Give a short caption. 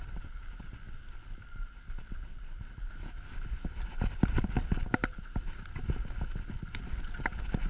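Mountain bike ridden fast down a dirt trail: a steady low rumble of tyres and wind on the microphone, broken by frequent rattles and knocks from the bike over bumps and roots.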